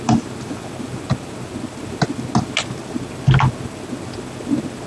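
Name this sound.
computer keyboard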